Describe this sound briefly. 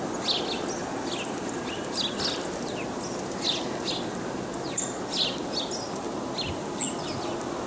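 Small songbirds chirping and tweeting in short, scattered calls, many overlapping throughout, over a steady low rush of background noise.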